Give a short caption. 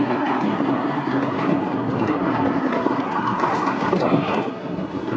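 Open fishing panga's outboard motor running, with water washing against the hull and wind buffeting the microphone in a steady, noisy rush.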